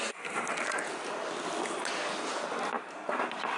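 Steady background hiss of an indoor space, with a few light, sharp clicks scattered through it.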